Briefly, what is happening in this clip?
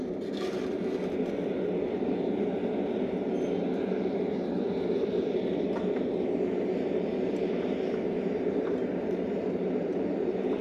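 Gas forge burner running with a steady rushing noise while a hammer head heats. After a cut, the hot hammer head is quenched in a bucket of liquid.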